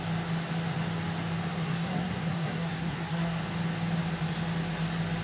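Steady low machine hum with a faint, even ticking several times a second.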